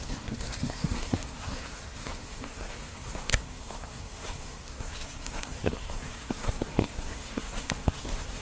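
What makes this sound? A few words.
footsteps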